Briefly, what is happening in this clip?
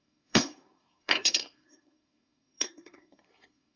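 Metal alternator parts clinking and knocking as they are handled and set down on a hard floor. About ten separate sharp metal clinks come at uneven intervals.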